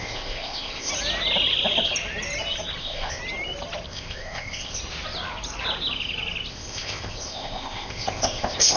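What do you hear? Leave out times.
Chickens clucking among wild birds calling and chirping.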